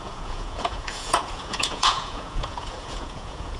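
Three short, sharp clicks over quiet room noise, the loudest about one and a half seconds in.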